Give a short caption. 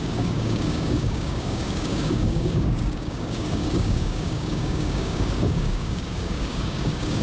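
Heavy rain falling on a car's windshield and body, over the steady low rumble of tyres on a wet expressway, heard from inside the cabin.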